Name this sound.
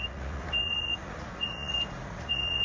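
reversing alarm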